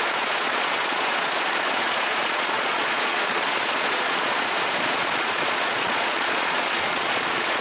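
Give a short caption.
Heavy rain pouring down, a dense, steady hiss that does not let up.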